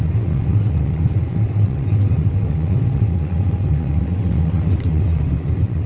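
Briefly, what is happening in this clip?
Cabin noise of an Embraer 195 climbing out just after takeoff: a steady low roar of its GE CF34-10E turbofan engines and the airflow, heard from a seat over the wing.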